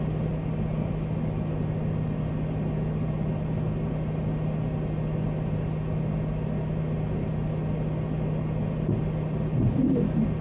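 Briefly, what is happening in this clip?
Steady low hum of a vehicle heard from inside the cabin.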